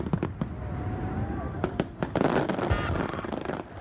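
Fireworks display: a quick run of bangs from bursting aerial shells that thins out after the first second, followed by a dense crackling spell in the second half as glittering stars burst.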